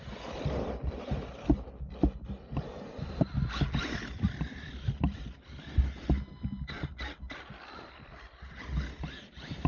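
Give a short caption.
Axial RYFT radio-controlled rock bouncer driving through snow: a continuous hiss and crunch of snow churned and thrown by its tyres, broken by many sharp knocks and clatters as the chassis bounces.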